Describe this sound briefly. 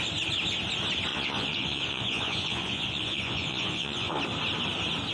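A large flock of young chicks peeping all at once, a dense, unbroken chorus of high-pitched cheeps.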